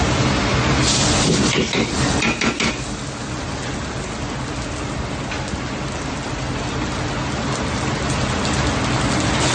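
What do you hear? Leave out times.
Metal ladle clanking and scraping against a wok as a large batch of spaghetti is stir-fried, over a steady sizzle and the rush of the wok burner.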